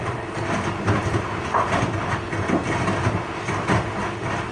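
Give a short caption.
Zanussi ZWF844B3PW front-loading washing machine tumbling a wet load of towels: water sloshing and soft, irregular thumps as the load drops in the turning drum, over a faint steady hum.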